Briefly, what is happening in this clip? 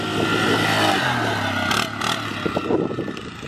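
Yamaha Grizzly 700 ATV's single-cylinder four-stroke engine running as the quad is ridden across grass.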